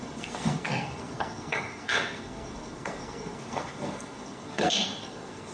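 A scattered series of light clicks and knocks from small hard objects being handled and set down, the loudest about one and a half seconds in and another about four and a half seconds in.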